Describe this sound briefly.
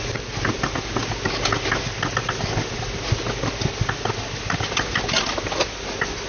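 Small kitchen knife cutting boiled potatoes on a wooden chopping board, with the cut pieces dropped into a frying pan: a string of light, irregular taps and clicks.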